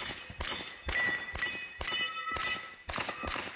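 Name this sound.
gunshots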